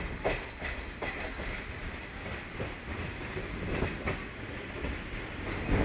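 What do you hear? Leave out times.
Train wheels clacking over rail joints and points with a steady rumble, heard from inside a moving coach of the 17031 Mumbai–Hyderabad Express.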